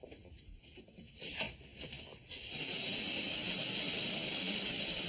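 Water spray hissing steadily for about three seconds, starting suddenly and cutting off suddenly.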